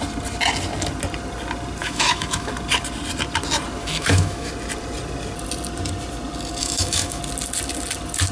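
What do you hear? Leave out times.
Close handling noise: scattered sharp clicks and taps as a plastic mold box is prised open with a hobby knife and a two-part silicone rubber mold is worked out of it.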